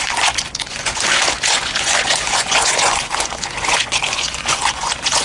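Clear plastic bag of diamond-painting drill packets crinkling as hands handle and open it, a dense run of quick crackles.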